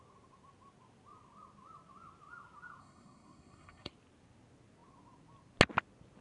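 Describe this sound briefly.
A bird calls over and over in wavering, hooting notes that climb in pitch and grow louder.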